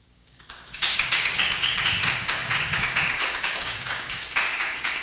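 Audience applauding: many people clapping, starting softly about half a second in and quickly building to full applause.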